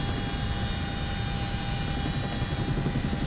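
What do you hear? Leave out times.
Steady low rumble of aircraft engine and cabin noise, picked up from aboard the aircraft filming over the floodwaters.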